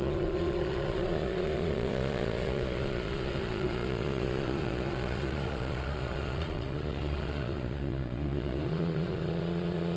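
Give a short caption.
Aprilia Tuono V4 Factory's V4 engine heard onboard, the revs rising and falling over and over as the bike is ridden.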